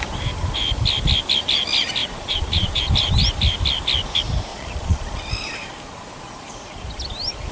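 Red-wattled lapwing calling a rapid run of sharp, high repeated notes, about four or five a second, for roughly three and a half seconds, then falling quiet. A few short rising whistles sound within the run and again near the end.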